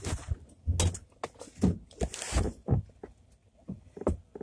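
Irregular thumps, knocks and rustles of a phone being handled and jostled while someone climbs into a car, with a hard knock about a second in.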